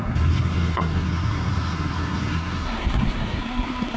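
Volkswagen camper van engine running, with a single short tick about a second in. Just under three seconds in, the sound changes abruptly to a rougher rumble with a faint steady tone.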